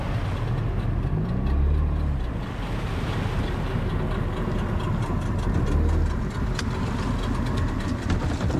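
An engine running steadily, with a low rumble throughout.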